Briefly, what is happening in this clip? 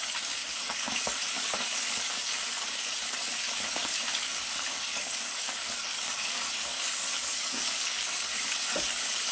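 Dredged chicken thighs deep-frying in oil at about 375–380°F in a wok.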